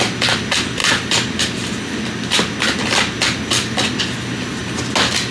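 Tarot cards being shuffled by hand: a run of short card snaps, about three a second, with a brief pause about one and a half seconds in and one louder snap near the end.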